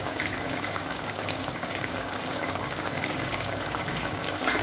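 Thick mustard-gravy fish curry boiling in a kadai: a steady bubbling with many small pops, the gravy nearly done.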